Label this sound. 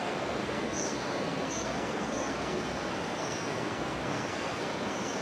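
swallow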